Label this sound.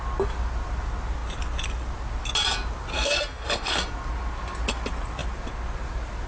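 metal cup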